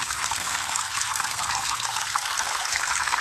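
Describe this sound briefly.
Many thin jets of water from a small pump-driven fountain falling onto a pond's surface, a steady splashing.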